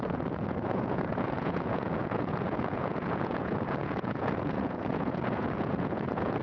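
Steady, loud rush of wind over the microphone from riding a bicycle downhill at about 42 km/h.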